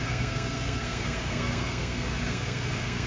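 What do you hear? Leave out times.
Engine of a motorized outrigger boat (bangka) running steadily under way, a low even drone, with a hiss of wind and spray over it.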